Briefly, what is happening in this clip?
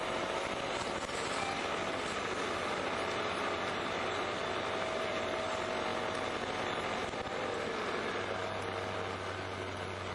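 Orion V (05.501) city transit bus running under way.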